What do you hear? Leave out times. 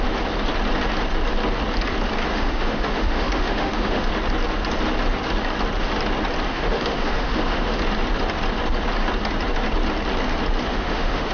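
Steady moderate rain, a dense even patter of countless drops with a low rumble underneath.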